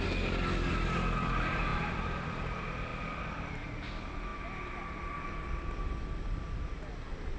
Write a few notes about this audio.
The end of high school students performing, Sony PCM D50 + Soundman OKM II